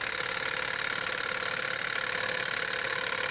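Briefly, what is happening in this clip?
Sunnytech tabletop Stirling engine model running steadily, its flywheel and piston linkage giving a continuous, even mechanical running sound.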